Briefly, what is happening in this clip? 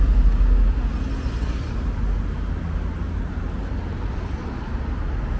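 Road traffic on a city street: cars and a bus passing over a steady low rumble.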